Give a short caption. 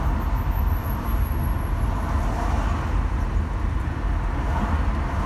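Car driving on city roads: a steady low rumble of tyres and engine.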